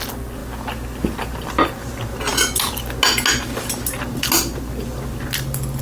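Stainless steel chopsticks and a wooden spoon clicking and clinking against ceramic plates, with a quick run of sharp clicks around the middle. Near the end come crunchy bites of a raw cucumber slice.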